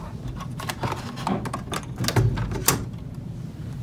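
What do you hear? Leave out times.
Hand-handling noises from PC parts: a string of irregular sharp clicks and knocks.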